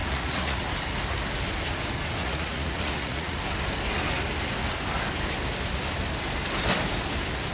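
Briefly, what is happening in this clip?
Freight cars of a mixed freight train rolling past over a grade crossing: a steady rumble of steel wheels on rail, with an occasional faint click or clank.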